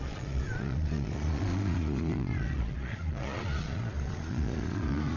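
Motocross dirt bike engines revving on the track, the pitch climbing about one and a half seconds in, then dropping and climbing again as the riders accelerate and shift.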